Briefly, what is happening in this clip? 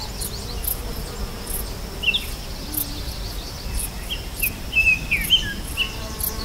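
Bees buzzing, a faint hum that swells and fades as they fly past.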